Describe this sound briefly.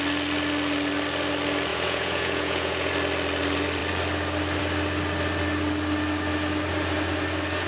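Menck M260 cable dragline's engine running under load as it works the drag bucket.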